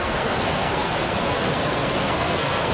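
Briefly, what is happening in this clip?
Steady wind-like rushing noise, quieter for a stretch.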